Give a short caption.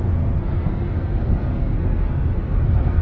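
Steady low rumble of a vehicle in motion, road and engine noise as heard from inside, unbroken throughout.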